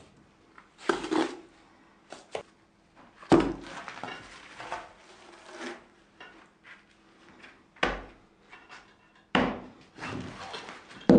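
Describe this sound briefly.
Natural stone floor slabs being handled and set: irregular knocks, clinks and scrapes of stone on stone and on the mortar bed.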